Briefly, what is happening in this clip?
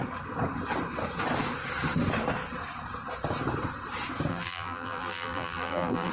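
Cardboard box rustling and scraping as an aluminium telescope carry case is pulled out of it, with a series of knocks as the hard case bumps and is set down on a counter.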